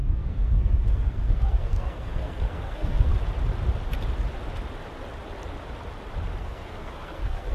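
Wind buffeting the microphone in gusts, easing off in the middle, over a steady even hiss.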